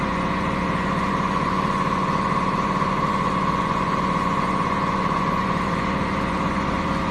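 Steady mechanical hum with a constant faint whine over it, unchanging throughout.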